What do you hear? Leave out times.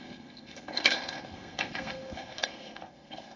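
Metal clicks and clinks as the top triple clamp is set down over the motorcycle's steering stem and the top stem nut is put on by hand.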